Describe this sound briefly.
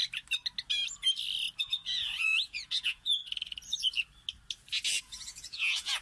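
Red-billed blue magpies calling without a break: a busy run of harsh chattering calls, sharp clicks and short gliding whistles.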